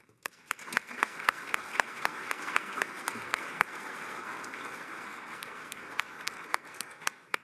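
Audience applauding: dense clapping with a few sharper single claps standing out, building up quickly and dying away near the end.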